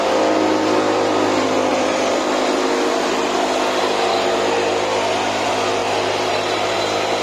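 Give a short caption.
Makita backpack mist blower's engine running at steady high speed, with the blower's air noise over the engine tone.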